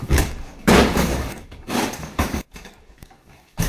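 A loose wooden door banging and thudding as it is wrestled about in a doorway: several heavy knocks, the loudest about a second in, and a last short thud near the end.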